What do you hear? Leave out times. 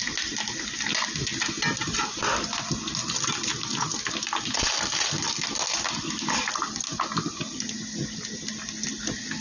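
Turkey bacon sizzling and spattering in hot grease in a skillet: a steady, dense crackle of fine pops with a high hiss.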